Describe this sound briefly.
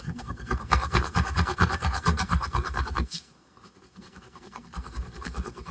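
Colored pencil shading on cardboard.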